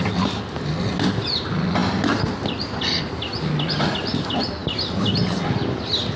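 Pit bull puppy tugging on a rubber motorcycle inner tube, with a few sharp snaps and knocks. Birds chirp over it in quick, repeated calls.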